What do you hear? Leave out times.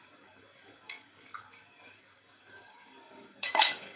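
Kitchenware clattering.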